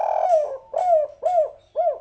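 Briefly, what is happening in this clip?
Spotted dove (tekukur) cooing.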